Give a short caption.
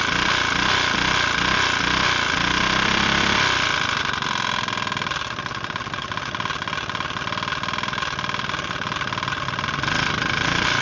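Small gasoline engine of a restored portable water pump running freshly after starting.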